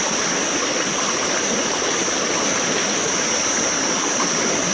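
Steady rush of a shallow rocky stream, with a continuous high-pitched insect drone over it.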